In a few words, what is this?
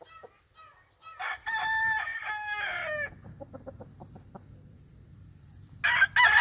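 rooster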